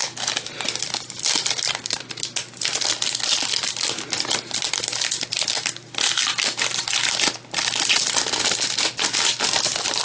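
Foil wrapper of a trading-card pack crinkling and tearing in irregular crackles as hands pull it open.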